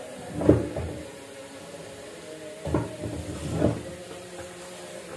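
Kitchen clatter: kitchenware knocked down on a counter four times, about a half, one, two and a half and three and a half seconds in, over a steady background hiss.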